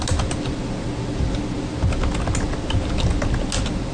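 Typing on a computer keyboard: a quick run of keystrokes in the first second, then a few scattered keys and one sharper click near the end.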